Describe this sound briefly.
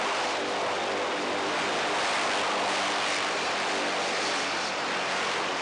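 UH-1Y Venom helicopter running on the ground, its twin turboshaft engines and turning rotor making a steady, loud noise.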